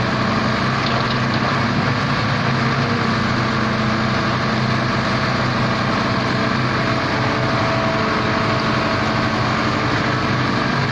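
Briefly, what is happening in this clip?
Wheeled excavator's diesel engine running steadily under working load as it digs and dumps with its shell bucket.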